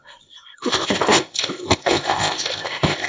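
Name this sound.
plastic bag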